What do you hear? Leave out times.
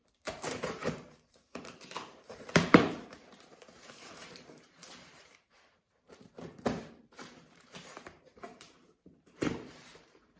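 Parcel packaging being handled and opened by hand.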